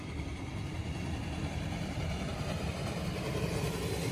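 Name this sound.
steam locomotive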